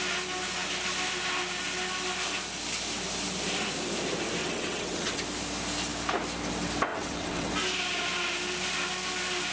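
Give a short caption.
Circular sawmill running without cutting.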